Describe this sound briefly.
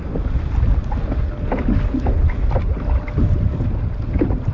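Wind buffeting the microphone, with water splashing and lapping in short, irregular slaps against a kayak's hull.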